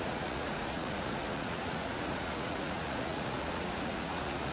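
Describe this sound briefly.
Many rapier looms running at once, their rapid weaving beats merging into a loud, steady din.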